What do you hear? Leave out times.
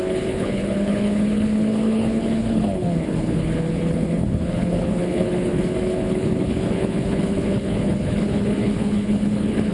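Alfa Romeo 4C's turbocharged 1.75-litre four-cylinder engine revving up and down several times.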